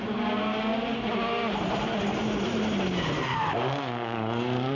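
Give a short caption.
Citroën DS3 WRC's 1.6-litre turbocharged four-cylinder rally engine at full race pace: it revs hard up through the gears, drops off for each corner and climbs again, over and over, with sharp pops in between. The tyres squeal as the car slides through the corners.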